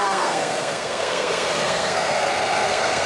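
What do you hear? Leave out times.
Handheld gas torch flame hissing steadily.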